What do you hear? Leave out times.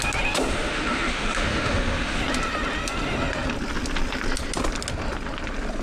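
Mountain bike riding down a dirt trail: a steady tyre and wind rumble, with clusters of sharp clicks and rattles from the bike and a wavering whine.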